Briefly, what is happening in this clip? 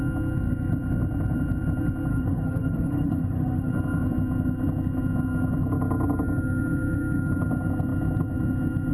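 Underwater scooter's electric motor running steadily, heard through the water: a constant whine over a dense low rush of water.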